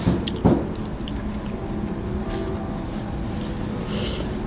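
Steady background din of a busy airport food court, with two short knocks about half a second and half a second in.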